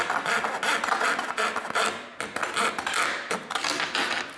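Hand fret saw cutting a thin sheet, its fine blade rasping back and forth in quick strokes, about three or four a second.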